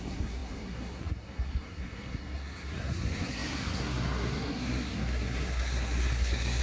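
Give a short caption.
A motor vehicle driving up close on the street.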